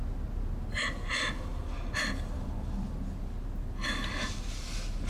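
A young woman crying: a few short gasping breaths, a longer shaky breath, then a loud, sharp breath near the end.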